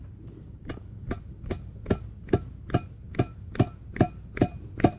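Steady, even light knocks on an upturned metal food can, about two and a half a second, each with a brief metallic ring, starting about a second in: the can is being tapped to shake loose canned bologna stuck inside.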